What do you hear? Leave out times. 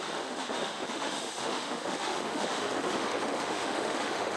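Pere Marquette 1225, a 2-8-4 Berkshire steam locomotive, passing close by at speed and working hard.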